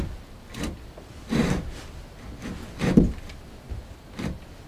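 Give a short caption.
Old wooden spinning wheel creaking and scraping as it moves: a run of irregular wooden rubs and creaks.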